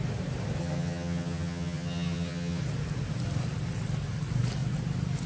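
Steady low rumble of background noise, with a few faint crackles near the end.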